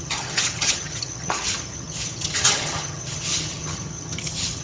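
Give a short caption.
Indian ringneck parakeets cracking and nibbling peanuts with their beaks.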